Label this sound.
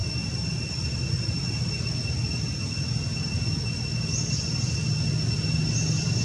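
engine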